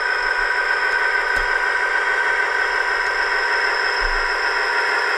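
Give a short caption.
Dapol OO gauge Class 59 model locomotive's sound decoder playing its EMD two-stroke V16 diesel engine sound through the model's small speaker as it runs slowly. The sound is steady and thin, with no deep rumble.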